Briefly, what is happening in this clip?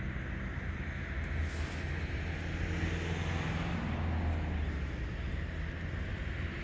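Road traffic: a steady rumble of vehicle engines with tyre noise.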